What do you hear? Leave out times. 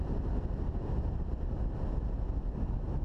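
Honda XRE300's single-cylinder four-stroke engine running steadily as the motorcycle rides along, with wind rushing over the microphone.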